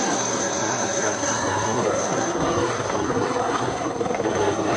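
HAL Rudra armed helicopter flying low and banking hard overhead: steady rotor and turboshaft engine noise, with a thin high turbine whine over a deep hum.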